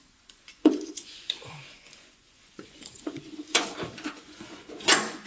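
Hands working among engine-bay parts: irregular clicks, knocks and rattles of plastic and metal as parts near the sensor hoses are worked loose, with sharper knocks about half a second in and near the end.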